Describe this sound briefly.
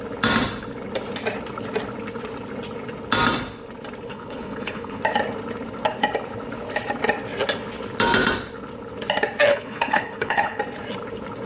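Metal spoon clinking and scraping against a stainless steel pot and a can as tomato paste is spooned into simmering stew.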